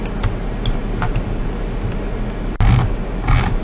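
A few faint computer mouse clicks over a low, steady background hum, with a soft thump and rustle about three seconds in.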